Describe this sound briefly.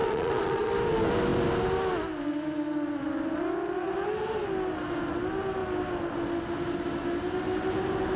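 QAV250 quadcopter's four brushless motors and propellers whining, heard up close from a camera on the quad, their pitch swooping up and down with throttle changes.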